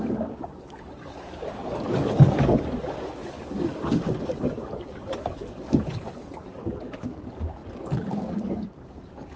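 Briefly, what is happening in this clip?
Choppy sea slapping and sloshing against the hull of a small drifting boat in irregular surges, with a few short knocks.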